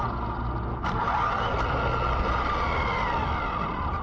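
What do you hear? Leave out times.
Electric RC car's motor whining up and down in pitch as it speeds up and slows, over a steady rumble of tyres on the road.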